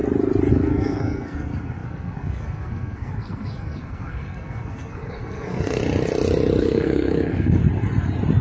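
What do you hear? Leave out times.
Wind rumbling on the microphone in gusts.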